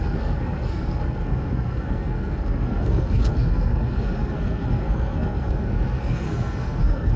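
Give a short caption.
Road noise inside a moving car's cabin: a steady low rumble of engine and tyres.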